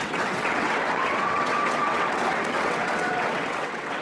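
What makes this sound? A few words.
audience applause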